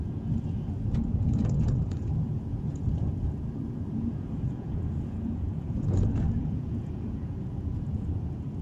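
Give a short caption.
Road noise inside a moving car's cabin: a steady low rumble of tyres and engine. A few short knocks break through.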